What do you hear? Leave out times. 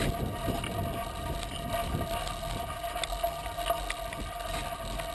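Wind on the microphone in a steady rush, with the knobby tyre of a 36-inch Coker unicycle crunching over a loose gravel trail in frequent small crackles.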